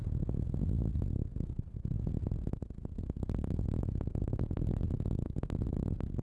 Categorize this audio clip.
Sound effects > Objects / House appliances